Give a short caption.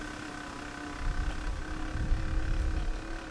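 Ninebot One electric unicycle's hub motor running with a steady whine of several tones while riding.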